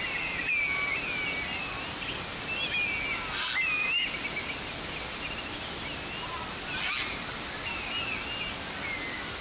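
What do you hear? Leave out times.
A flock of shorebirds, sandpipers and plovers, keeps up many small overlapping chattering calls.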